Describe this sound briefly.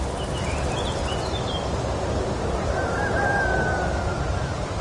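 Meadow nature ambience: a steady rustling, breeze-like hiss.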